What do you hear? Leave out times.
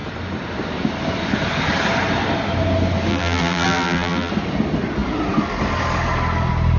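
Class 150 Sprinter diesel multiple unit rolling slowly past at close range, its underfloor diesel engines running with a low steady drone over the noise of wheels on the rails, growing louder as the cars go by.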